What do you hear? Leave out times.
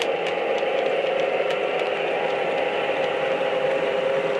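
Three-rail O-scale model freight train rolling past: a steady running noise of metal wheels on the track and the cars' rumble.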